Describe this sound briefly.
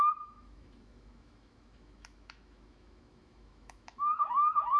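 M4-3R nurse-call display monitor playing its ringtone.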